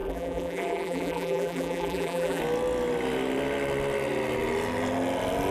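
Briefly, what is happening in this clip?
Motorcycle engine revving while riding at speed.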